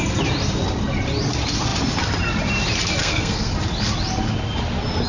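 Birds calling: a run of short, swooping chirps over a steady low rumble.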